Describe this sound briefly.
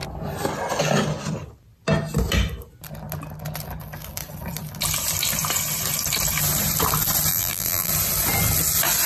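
Cooking at a stove.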